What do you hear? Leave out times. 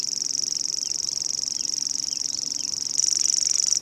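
Savi's warbler reeling: a long, steady, high buzzing trill that carries on without a break in rhythm.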